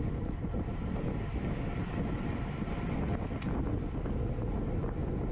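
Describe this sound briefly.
Steady wind noise rushing over the microphone of a camera on a racing bicycle moving at speed, heaviest in the low end, with road and riding noise underneath.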